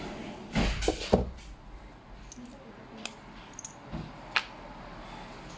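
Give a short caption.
Hands handling unboxing contents: rustling of a fabric pouch and paper, and a USB cable being picked up and unwound, with a few sharp knocks and clicks.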